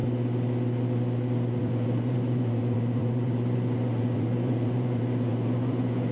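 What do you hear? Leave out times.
Steady drone of a CASA C-295's two turboprop engines and six-bladed propellers, heard inside the cabin in flight. It is a loud, even hum with a strong deep propeller tone and a higher overtone, over a constant rush of airflow and engine noise.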